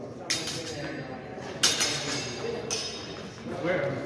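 Steel longswords clashing in sparring: three sharp metallic strikes with a brief ring after each, the loudest about two seconds in.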